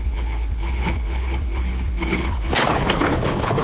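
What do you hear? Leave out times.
Car driving on a rain-soaked road, a steady low rumble of engine and tyres on wet tarmac.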